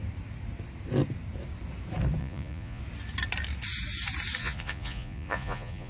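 Aerosol spray paint can giving one short burst of spray, a hiss lasting a little under a second about four seconds in. A few light clicks and knocks come around it.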